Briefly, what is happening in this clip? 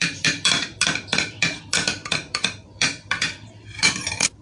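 Metal spoon clinking against a small ceramic bowl.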